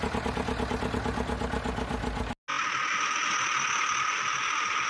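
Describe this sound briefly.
Tractor engine running at idle with a rapid, even putt-putt beat.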